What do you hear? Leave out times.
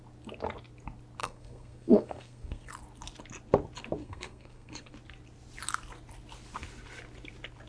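Close-miked chewing of a bitten chocolate protein cookie, with crumbly crackles and sharp clicks from the mouth.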